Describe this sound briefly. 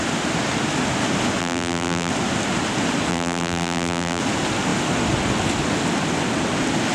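Steady rush of a swollen, muddy river in flood.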